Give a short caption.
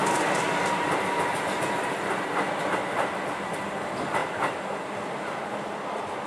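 Class 319 electric multiple unit running past and away, growing quieter.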